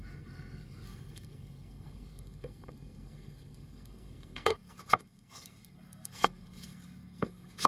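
A large pot of oxtail soup boiling with a steady low bubbling rumble. About four and a half seconds in, this gives way to a knife knocking sharply on a wooden chopping board about five times as it slices green papaya.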